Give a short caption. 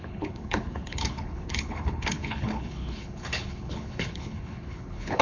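A small hand driver turning a taped hex plug into a pressure washer pump's inlet port: faint, irregular clicks and scrapes of metal tool on fitting.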